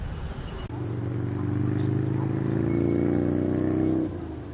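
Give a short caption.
A car engine running close by, its pitch rising gently as it accelerates.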